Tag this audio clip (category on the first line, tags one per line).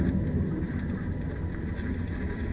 Soundscapes > Nature
phenological-recording
artistic-intervention
data-to-sound
nature
field-recording
sound-installation
weather-data
modified-soundscape
soundscape
Dendrophone
raspberry-pi
alice-holt-forest
natural-soundscape